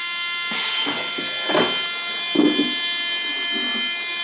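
Nose-gear retract mechanism of a model F-16 running for under a second as the nose gear swings down, then a sharp click. A faint steady whine sits underneath.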